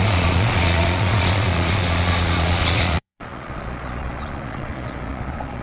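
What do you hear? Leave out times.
City street traffic with a steady low engine drone from large trucks idling.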